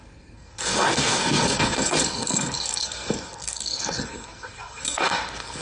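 Pills rattling and clinking in a small bottle as it is picked up, opened and shaken out into a hand, with the rustle of two people sitting up and moving about; a sharp click about five seconds in.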